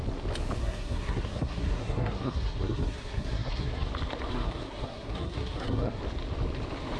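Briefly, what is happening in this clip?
Wind buffeting the camera microphone over the rumble and crunch of a Trek Marlin 7 mountain bike's tyres rolling on a gravel track, with many small rattles and ticks from the stones.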